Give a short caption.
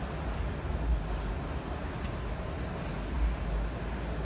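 Steady background din of a busy exhibition hall.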